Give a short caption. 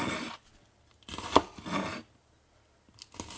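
Chef's knife cutting a red bell pepper on a wooden cutting board: a long series of sharp knocks of the blade on the board, irregular.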